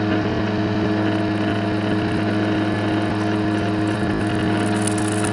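Steady mechanical drone made from a field recording of a car park elevator: a low hum with several held tones under a hiss. The high hiss grows brighter about four and a half seconds in.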